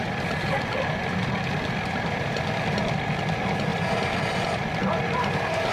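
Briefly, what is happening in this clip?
Wood lathe running with a steady hum while a hand-held turning tool hollows out the inside of a small spinning wooden bowl. Four cutting passes come through as bursts of scraping hiss.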